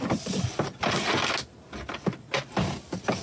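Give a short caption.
Hands working stamping tools: an ink pad pressed onto a clear acrylic stamp and the hinged plate of a stamp-positioning platform brought down on the card and lifted. This gives a few sharp clicks and knocks.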